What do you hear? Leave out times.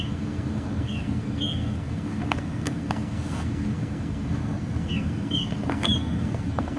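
Ducklings peeping in short, high chirps.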